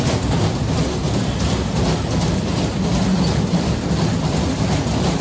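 A loud, steady low rumble like a running engine or machine, with a rough even noise over it.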